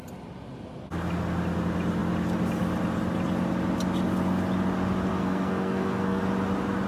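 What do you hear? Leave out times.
Car cabin noise from driving.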